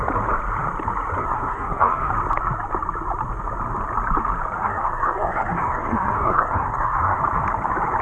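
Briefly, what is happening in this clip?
Muffled underwater water noise picked up by a submerged camera in its housing: a steady rushing and gurgling of the sea.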